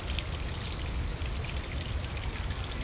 Sao Paulo, parque Trianon fountain
- Jardim Paulista, São Paulo, Brazil